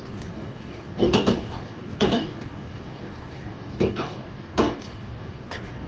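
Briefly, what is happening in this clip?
Metal cooking utensils clanking: a wok ladle and turner knocking against a steel wok and the stainless counter in irregular strokes and short clusters.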